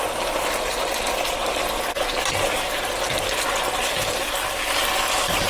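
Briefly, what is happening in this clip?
Beef and bell peppers in black bean sauce sizzling in a wok as cornstarch slurry thickens the sauce, stirred and tossed with wooden spatulas. A steady sizzle with a few light knocks of the spatulas.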